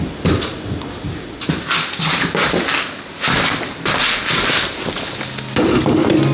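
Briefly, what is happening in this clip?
Footsteps and light knocks, bumps and rubs as a white metal-and-wood furniture piece is lifted and moved over a wood-look floor.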